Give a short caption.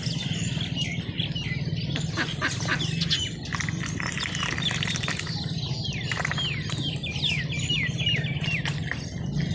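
Domestic ducks feeding in shallow water, their bills dabbling at the surface in quick runs of clicks and splashes, with birds chirping.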